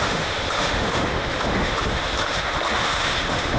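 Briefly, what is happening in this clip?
Wind buffeting a bike-mounted camera's microphone while a mountain bike rides over beach shingle, with the tyres rustling and crunching over the pebbles.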